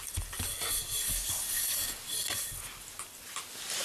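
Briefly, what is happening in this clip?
A cat rubbing its chin and face against a camera's microphone: fur scraping over the mic in irregular bouts, with sharp clicks and low bumps as it pushes against the camera.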